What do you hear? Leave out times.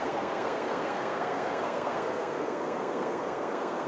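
Steady rush of wind and engine noise from an ultralight trike in flight, picked up by a camera mounted on its wing.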